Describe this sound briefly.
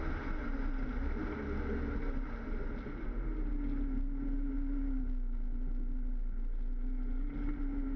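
Jeep Wrangler engine running while the vehicle crawls an off-road course.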